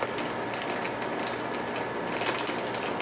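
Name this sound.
handling noise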